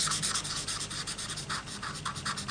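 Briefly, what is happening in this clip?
Marker nib scratching and rubbing on cardstock in many quick short strokes while shading.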